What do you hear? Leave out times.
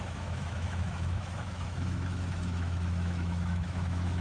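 Kubota DC-70G combine harvester's diesel engine running steadily while the machine cuts and threshes ripe rice: a deep, even engine hum under a broad mechanical rush.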